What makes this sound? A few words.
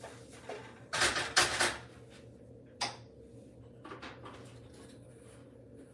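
spoon and pot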